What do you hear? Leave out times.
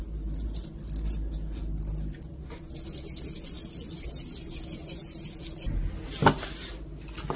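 Silver full-metal rooster-chain fidget toy clicking and rattling as it is worked in the hand, with a clear plastic bag crinkling as it is handled over its metal tin case.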